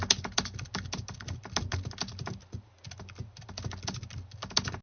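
Keyboard typing: a rapid, uneven run of key clicks, with a short break about three seconds in.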